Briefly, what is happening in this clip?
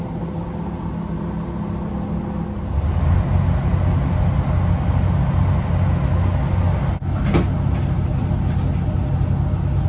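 Diesel railcar engine idling, heard from inside the passenger car as a steady low hum.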